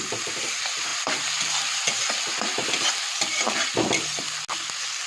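Finely chopped onions sizzling in hot oil in a kadai while a spatula stirs them, scraping and knocking against the pan at irregular moments. The sizzle cuts off suddenly just before the end.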